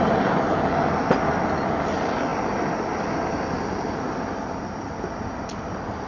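Two propane torches firing into a small furnace, a steady rushing sound that gradually dies down. A light click comes about a second in.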